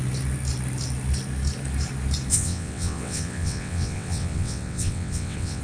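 An engine running steadily with a low hum, with faint high ticks repeating a few times a second over it.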